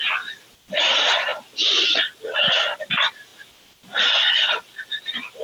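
A woman breathing hard through the mouth from exertion, in quick, noisy breaths about once a second, some drawn out longer than others.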